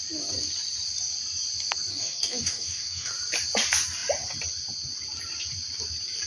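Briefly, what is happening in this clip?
Steady high-pitched chorus of insects in the forest.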